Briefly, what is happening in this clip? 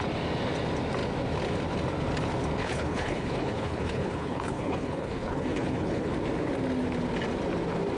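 A car driving through city traffic, heard from inside the cabin: steady engine and road rumble throughout.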